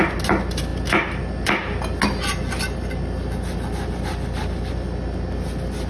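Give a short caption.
Chef's knife chopping an onion on a plastic cutting board: quick, even knocks of the blade on the board.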